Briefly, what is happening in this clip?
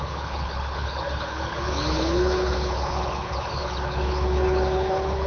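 RC model airplane's motor whining in the distance.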